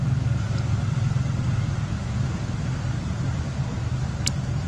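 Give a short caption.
Steady low rumbling background noise, with a few short faint clicks.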